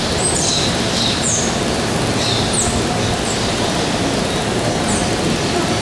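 Outdoor garden ambience: a bird chirping repeatedly, short high notes that fall in pitch, over a steady background hiss.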